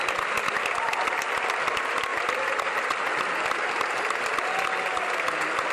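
Theatre audience applauding steadily at a curtain call: dense, continuous clapping from a full house.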